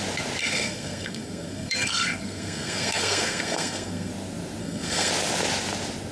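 A spoon clinking against a small bowl of medicine as it is stirred and lifted: a few light clinks, the sharpest about one and a half seconds in.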